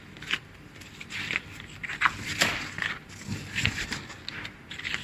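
Paper rustling and soft scuffs as a thin instruction booklet is opened and its pages turned, in short irregular bursts.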